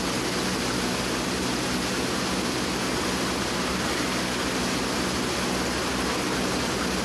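Steady rush of running water in a koi tank, with a faint steady low hum underneath.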